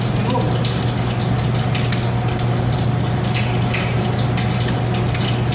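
Wet hands patting and slapping water-moistened masa dough flat into a pupusa, a quick irregular run of soft wet pats, over a steady low hum.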